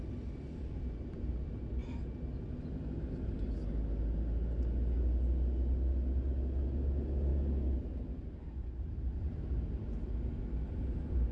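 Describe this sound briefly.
Car driving, its engine and tyre noise heard inside the cabin as a steady low rumble.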